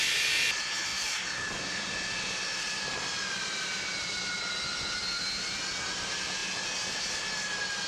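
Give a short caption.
AV-8B Harrier II's Pegasus turbofan engine running, a loud steady jet whine with high-pitched tones over a rushing roar.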